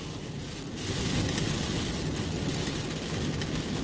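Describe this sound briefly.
Rain and wet road noise heard from inside a car driving through a storm, a steady rushing hiss.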